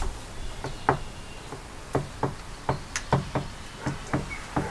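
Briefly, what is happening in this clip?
Hammering on a wooden wall frame.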